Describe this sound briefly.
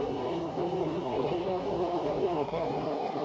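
SP1900 electric multiple unit heard from inside the car as it pulls away and accelerates. The traction motors give a whine in several tones that rise in pitch, and this gives way to a louder, steady running rumble in the tunnel.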